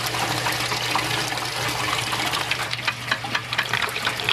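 Water splashing and churning in a model dam's reservoir, over the steady low hum of a small electric water pump; the splashing turns choppier about three seconds in.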